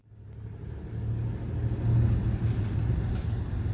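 A low, steady rumble that fades in over the first second and then holds.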